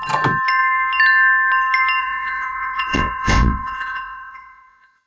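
Wind chimes tinkling: a cluster of strikes sets several high, overlapping tones ringing, with a second flurry of strikes about two and a half seconds in, and the ringing fades out near the end.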